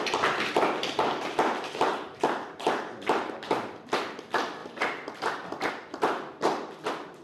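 Audience clapping together in a steady rhythm, a little more than two claps a second.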